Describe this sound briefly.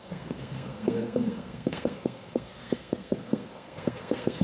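Marker on a whiteboard while writing.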